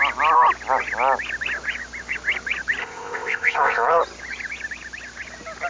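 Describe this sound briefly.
Canada geese honking again and again.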